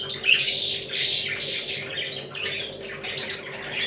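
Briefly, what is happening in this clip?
Many small birds chirping and twittering busily and without pause, over a steady low hum.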